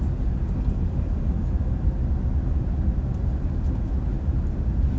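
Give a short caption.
Steady low rumble of a RENFE AVE Series 103 (Siemens Velaro E) high-speed train running at speed, heard from inside the passenger coach.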